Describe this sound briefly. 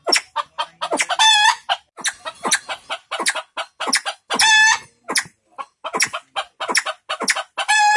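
Caged fowl calling: a fast, unbroken run of short clucks.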